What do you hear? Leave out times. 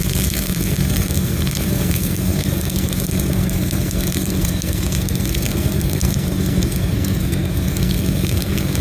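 Brush pile of green interior live oak branches burning: a steady sizzling hiss with many sharp crackles and pops scattered throughout as the fresh leaves and wood burn. A steady low hum runs underneath.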